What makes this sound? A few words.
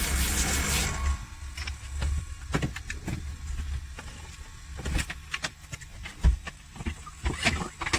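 carpet extractor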